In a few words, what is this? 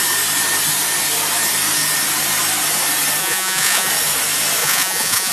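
vacuum cleaner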